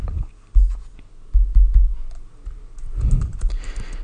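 Typing on a computer keyboard: a run of irregular key clicks as a short phrase is entered, mixed with several dull low thumps.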